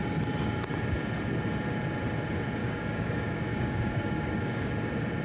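Steady running drone of rooftop air-conditioning machinery, a broad rush with several steady whining tones over it. A single light click about a second in.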